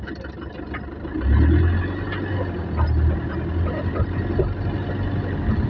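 Minibus taxi's engine heard from inside the cab, a low drone that grows louder about one and a half seconds in as the van picks up speed, with small rattles from the cab.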